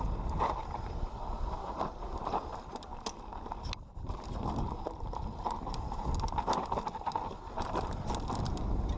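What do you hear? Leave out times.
Mountain bike riding fast down a dirt singletrack: wind buffeting the microphone, tyres rumbling over dirt and stones, and the bike rattling with many sharp knocks over bumps.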